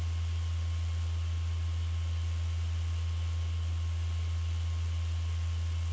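Steady low electrical hum with a thin faint higher tone above it, unchanging throughout.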